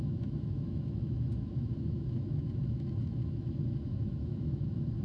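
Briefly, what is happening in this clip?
Steady cabin noise inside a Boeing 777-300ER climbing out after takeoff: its GE90 engines and the airflow over the fuselage heard as a loud, even, deep rumble.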